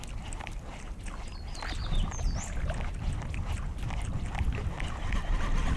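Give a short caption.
Low wind rumble buffeting the microphone over a small fishing boat.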